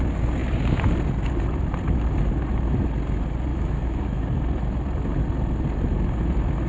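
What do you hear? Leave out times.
Wind buffeting the microphone over a motorcycle running at road speed, as heard from the rider's seat.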